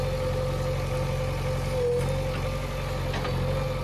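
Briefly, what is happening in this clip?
JCB 3DX backhoe loader's diesel engine running steadily under load while the backhoe arm works through brush, with a steady whine over the engine and a few sharp knocks.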